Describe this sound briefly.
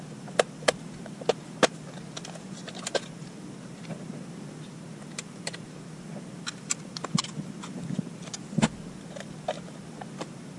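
Scattered plastic clicks and light knocks from a van's instrument cluster housing and circuit board being handled and taken apart, at irregular intervals over a steady low hum.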